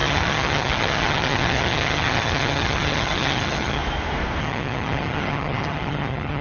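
E6 Series Shinkansen, coupled with an E5 set, passing at high speed: a loud, steady rushing noise, its hiss thinning somewhat in the last few seconds as the train goes by.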